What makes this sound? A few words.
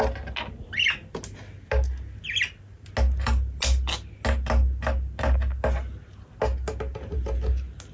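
budgie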